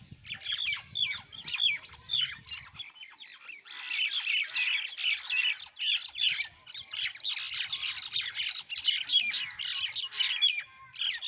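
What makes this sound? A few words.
myna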